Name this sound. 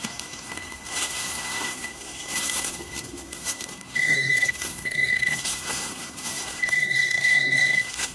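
pinpointer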